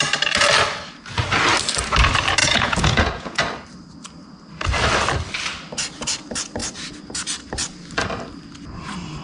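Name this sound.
plywood handling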